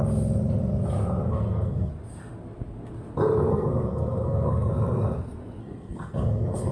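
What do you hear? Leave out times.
A French bulldog and a Staffordshire bull terrier growling at each other in play over a ball.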